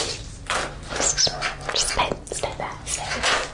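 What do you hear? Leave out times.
A woman's soft whispering and breathing, with a few small clicks.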